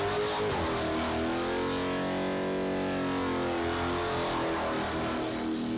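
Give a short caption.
Pickup truck doing a burnout: its engine revs up and down several times while the rear tires spin and squeal on the pavement.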